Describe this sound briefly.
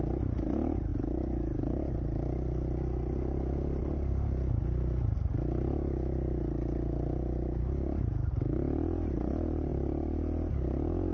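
KTM 450 XC-F single-cylinder four-stroke dirt bike engine, heard from the rider's helmet, running at moderate revs as it is ridden along a trail, the pitch rising and falling constantly with the throttle.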